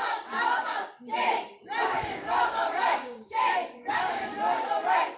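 A group of teenage cheerdancers shouting a cheer chant together in a string of about seven short, rhythmic shouted phrases.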